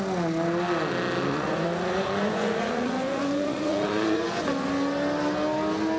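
A car's engine accelerating hard down a drag strip. Its pitch climbs through the gears and drops at the upshifts, once about half a second in and again about four and a half seconds in.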